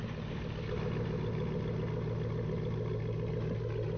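Chevrolet Silverado's 5.3 V8 idling steadily through a freshly installed true dual exhaust with an X-pipe, just after its first start-up. Loud, with an even low drone and no revving.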